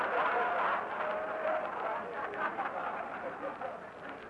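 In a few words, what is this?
audience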